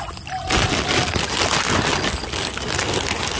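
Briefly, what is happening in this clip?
Handfuls of fish-feed pellets scattered onto a pond, pattering on the water surface in several bursts.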